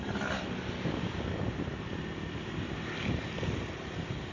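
Steady loud rumble of a moving road vehicle, with wind rushing over the microphone as it rides along.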